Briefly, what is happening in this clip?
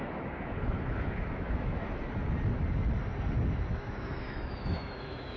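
B-1B Lancer's four General Electric F101 afterburning turbofans on landing approach and rollout. A deep jet rumble comes first.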